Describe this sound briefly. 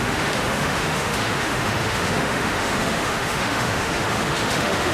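Heavy rain falling steadily in a dense hiss.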